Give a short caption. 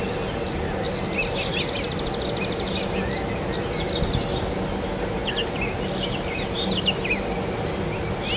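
Wild birds singing in the background, short high chirps and trills coming on and off throughout, over a faint steady hum.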